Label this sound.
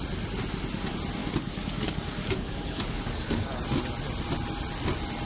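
airport apron noise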